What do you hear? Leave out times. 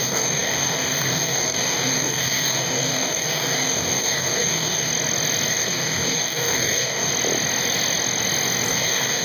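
A toad calling.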